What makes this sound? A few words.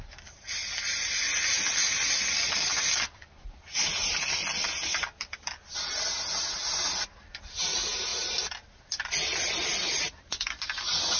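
spray can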